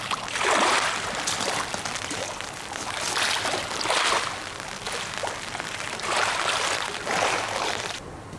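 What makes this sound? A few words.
waves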